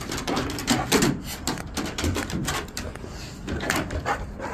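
Two dogs eating treats and moving about, making a run of quick, irregular clicks and taps.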